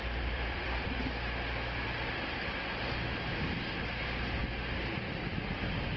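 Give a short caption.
Class 185 diesel multiple unit drawing slowly into a platform: a steady diesel engine hum under wheel and rail noise.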